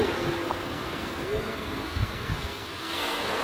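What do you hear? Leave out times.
McLaren 720S twin-turbo V8 accelerating away.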